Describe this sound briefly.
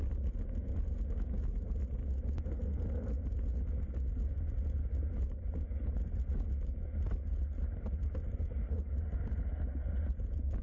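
Mountain bike descending a rough dirt trail at speed: a constant low rumble of wind buffeting the camera microphone, with frequent clicks and rattles from the bike over roots and stones.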